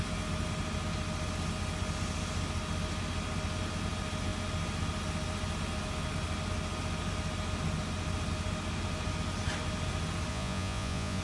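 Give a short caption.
Diesel locomotive idling steadily: a low engine hum with a constant whine above it, no change in speed.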